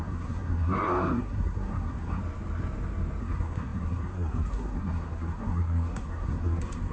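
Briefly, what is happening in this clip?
Steady low hum of background room noise.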